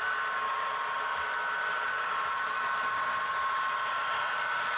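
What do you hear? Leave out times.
HO scale model BNSF diesel locomotive running toward the camera: a steady whirring hum with a high whine and little deep bass.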